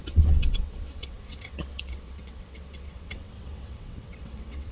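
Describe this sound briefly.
Light, irregular clicks and taps of small plastic toy parts and screws being handled and set down on a work surface.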